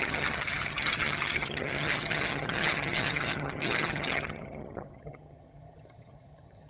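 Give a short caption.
White water of a creek waterfall cascade rushing and splashing right against a camera in a waterproof housing.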